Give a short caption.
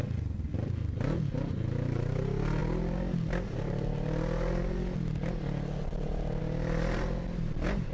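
Motorcycle engine heard from the rider's seat, its pitch rising and falling several times as the throttle opens and closes, over a steady low rumble.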